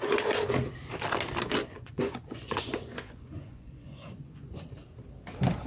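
Handling noise: a flurry of rustling and light clicks as things are moved about, starting after nearly a second of silence and thinning to a few faint clicks.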